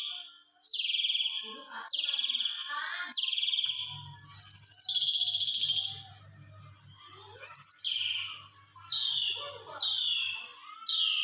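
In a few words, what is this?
starling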